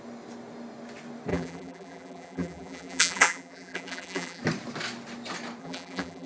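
Irregular knocks and clatters of hard objects, the loudest two in quick succession about three seconds in, over a steady low hum.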